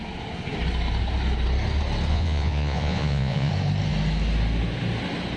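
An engine running steadily: a low rumble with a hiss over it.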